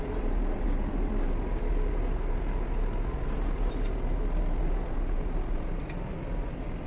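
Backhoe loader's diesel engine running steadily under way, heard from inside the cab, with a deep low rumble and a few light clicks and rattles.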